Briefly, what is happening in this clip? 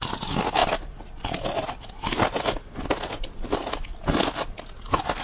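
Close-miked eating sounds: crystal 'ice jelly' candy blocks being bitten and chewed, with a rapid string of crisp crunches.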